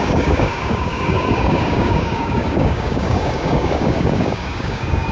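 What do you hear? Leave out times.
NJ Transit Arrow III electric multiple-unit train rolling in along the platform as it arrives at the station, its wheels rumbling and clattering over the rails. A steady high-pitched squeal runs through most of it as the train slows.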